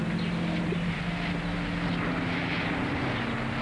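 A steady low droning hum made of several held tones, which shift in pitch in small steps a few times.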